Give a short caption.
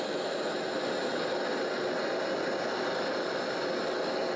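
Hand-held gas torch burning with a steady rushing flame, heating the tang of a hardened steel blade to draw it soft.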